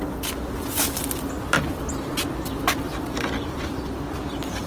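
A steady low hum with a few faint knocks and one sharp click about one and a half seconds in.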